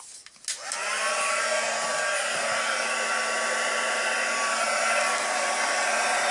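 Embossing heat gun switched on with a click about half a second in, its fan spinning up with a short rising whine and then blowing steadily with an airy rush and a low hum, heating embossing powder to melt it.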